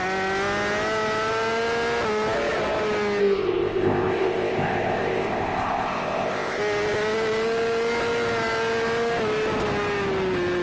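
Racing superbike engine heard from onboard at high revs, with wind rush. The pitch climbs for about three seconds, dips briefly as if on a gear change, rises slowly again, and falls away near the end as the rider eases off.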